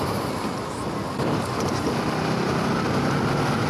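Bajaj Pulsar NS200's single-cylinder engine running steadily at cruising speed, heard from the rider's seat over a constant rush of wind and road noise.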